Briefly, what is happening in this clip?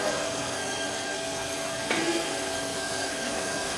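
Amada Wasino Meister G3 CNC surface grinder running with a steady hum that carries several constant whining tones.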